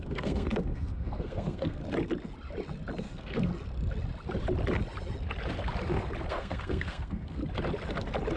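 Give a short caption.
Choppy water slapping and splashing against the hull of a drifting jet ski, irregular and continuous, with wind buffeting the microphone.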